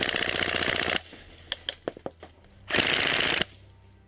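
Tokyo Marui M4 SOPMOD airsoft electric gun firing on full auto: a burst of about a second, a few single clicks, then a second, shorter burst near three seconds in.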